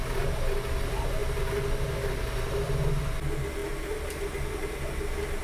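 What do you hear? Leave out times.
Elegoo Neptune 4 Pro 3D printer running a print: a steady mechanical whir from its cooling fans, with the hum and whine of its stepper motors as the print head moves.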